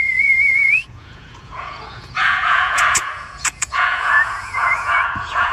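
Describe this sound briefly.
Cane Corso puppies whimpering.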